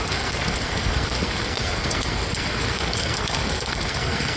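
Small wood fire crackling faintly: scattered, irregular soft pops and ticks, one a little sharper about two seconds in.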